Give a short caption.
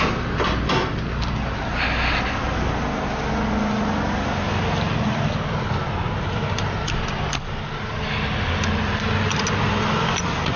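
Diesel semi-truck engine idling steadily.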